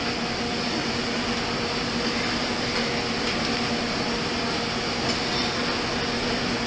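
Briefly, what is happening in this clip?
Steady hum and air noise of a busy buffet hall's ventilation.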